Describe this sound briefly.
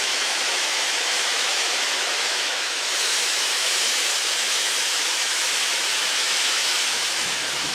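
Steam locomotives blowing off steam.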